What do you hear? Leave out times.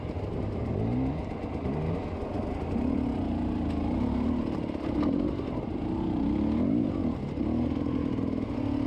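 Off-road dirt bike engines running at low revs with repeated throttle blips, as the bikes pick their way over roots, rocks and logs, with clattering from the bikes' chassis and suspension over the rough ground.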